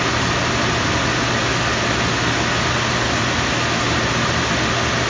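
Century 21 CYP-1013S portable air conditioner running: a steady rush of fan air with a constant low hum.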